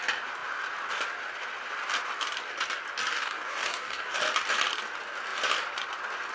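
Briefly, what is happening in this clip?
Many marbles rolling round the plastic spiral funnels of a marble run: a steady whirring rattle, with frequent sharp clicks as marbles knock together and drop into the tubes and bowls below.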